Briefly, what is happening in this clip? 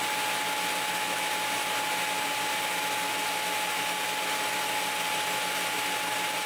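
TIG arc on stainless sanitary tubing from a Miller Dynasty 350 at a set, unpulsed current: a steady hiss with a constant high whine through it, level and unbroken.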